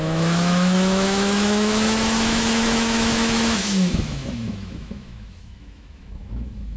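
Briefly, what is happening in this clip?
Twin-turbo Dodge Viper V10 running on a hub dyno under load. The revs climb.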